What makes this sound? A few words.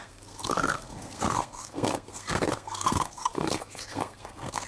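ice chewing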